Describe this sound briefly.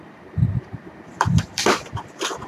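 Plastic DVD and Blu-ray cases being handled and moved about in a box.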